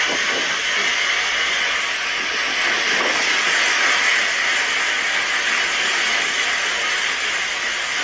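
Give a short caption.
A steady, even hiss with no pitch.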